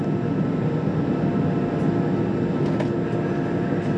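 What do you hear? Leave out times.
Cabin noise of an Airbus A319-112 taxiing, heard from a window seat over the wing: its CFM56 engines give a steady hum and rumble with several held whining tones.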